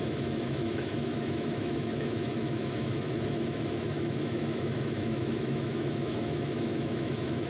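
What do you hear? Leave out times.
Steady mechanical drone with a rushing hiss from the kitchen stove and its extractor fan, under a wok of stir-fried long beans and tomato. The drone has no breaks.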